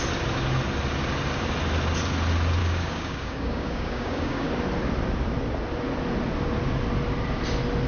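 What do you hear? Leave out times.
Scania S650 V8 truck engine running steadily at low speed as the loaded cement tanker rolls slowly forward.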